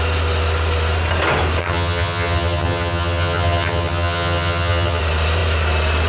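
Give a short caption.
Caterpillar 320C hydraulic excavator's diesel engine running steadily as the arm pushes through brush and small trees, with several sharp cracks of snapping wood.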